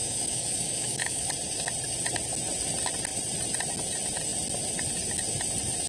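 Steady hiss of rain falling, with scattered faint ticks of drops.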